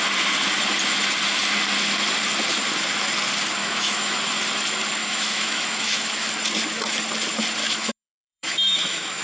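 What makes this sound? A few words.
ambience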